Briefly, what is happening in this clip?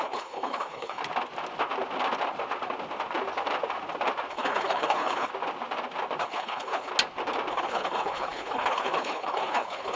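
Heavy rain falling on the metal roof of a VW Beetle, heard from inside the car as a dense, steady hiss of drops.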